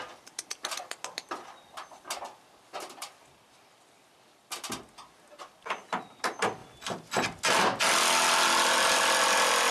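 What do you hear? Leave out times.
Cordless drill driving screws into timber in repeated runs.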